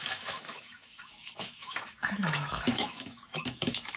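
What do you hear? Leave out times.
Magazine paper being handled: the cut-out page and paper scraps rustling and crinkling.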